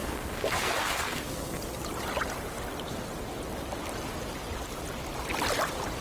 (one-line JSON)
{"title": "后沃海濱公園, Beigan Township - Waves and tides", "date": "2014-10-15 14:01:00", "description": "Waves and tides, Small beach, Tide\nZoom H6 +Rode NT4", "latitude": "26.22", "longitude": "120.00", "altitude": "1", "timezone": "Asia/Taipei"}